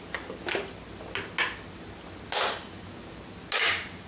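Plastic water bottle being opened and drunk from: a few light clicks and crackles as the cap is twisted off, then two louder, sharp crackles of the plastic about a second apart as the bottle is tipped up to drink.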